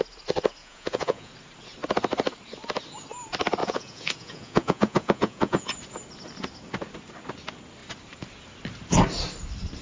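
Hand tools working a cork branch: quick runs of rapid taps and knocks in short bursts, with pauses between. A single louder knock near the end, and faint bird chirps.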